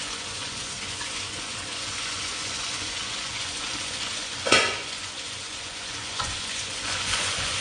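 Rice vermicelli and mustard greens sizzling in a hot steel wok while a wooden spatula stirs them, with a brief loud scrape about four and a half seconds in.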